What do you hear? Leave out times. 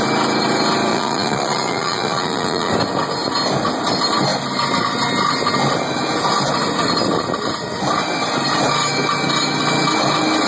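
Diesel engine of an excavator fitted with a hydraulic auger drill attachment, running steadily.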